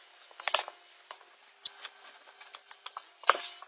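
Rubber grout float scraping and smearing grout across glazed subway tiles: faint, irregular scrapes and clicks, the loudest about three and a half seconds in.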